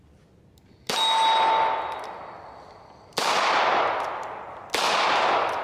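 Three single shots from a Taurus 692 Tracker revolver, fired slowly with a second or two between them, each trailing off in a long echo. A short ringing tone follows the first shot.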